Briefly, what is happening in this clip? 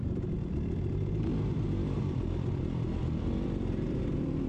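Dirt bike engine running at trail pace, its pitch rising and falling again and again as the throttle is worked up a single-track climb. A heavy low rumble of wind on the microphone runs underneath.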